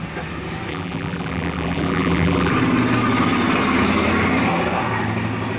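A motor vehicle driving past: its engine noise grows louder, peaks a little past the middle, and fades away again.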